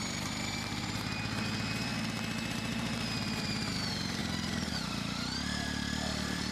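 Engine running steadily with a high whine above it; the engine note and whine sag briefly about four and a half seconds in, then recover.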